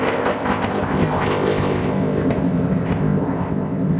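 Delta-wing fighter jet's engine during a display pass: a loud, steady rushing noise that swells slightly between one and two seconds in.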